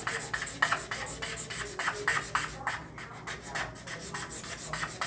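Green Expo dry-erase marker scribbling back and forth on paper, colouring in with quick, even strokes, several a second.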